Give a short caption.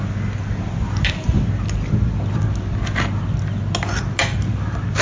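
Metal spoon clinking and scraping against a glass jar as thick mango murabba is spooned in and pressed down: scattered light clinks.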